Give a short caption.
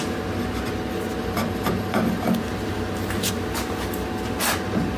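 Rustling and scraping of a gloved hand and wood shavings in the hollow of a half-carved birch bowl, with irregular light clicks and a few sharper knocks as the wood and tools are handled. A faint steady hum runs underneath.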